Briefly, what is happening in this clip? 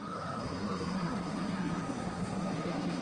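500 Series Shinkansen pulling slowly into a station platform: its running rumble grows steadily louder as it nears.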